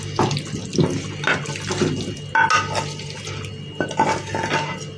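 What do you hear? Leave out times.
Kitchen dishes and utensils clinking and knocking as the sauce-coated potatoes and chicken are moved into the baking tray.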